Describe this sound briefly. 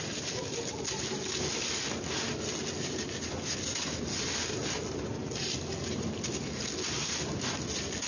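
Dry, dusty cement shapes crushed and crumbled by hand: dense, irregular crackling crunches with crumbs and grit spilling.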